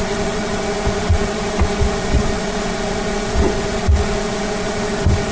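Steady electrical hum from the recording microphone's line, with a few soft low thumps scattered irregularly, the strongest about four seconds in.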